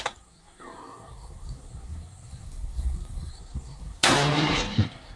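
A 6.5 Creedmoor bolt-action hunting rifle fires a single shot about three and a half seconds in. The sharp report dies away over most of a second.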